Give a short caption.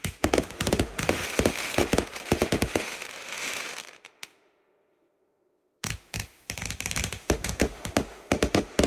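Firework cake (multi-shot battery) firing shot after shot in rapid volleys, with crackling bursts.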